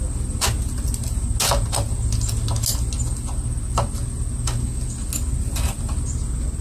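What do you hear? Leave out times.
Scattered clicks and light ticks of a hand-cranked bar-mounted chainsaw sharpener as its file works the cutters of the chain.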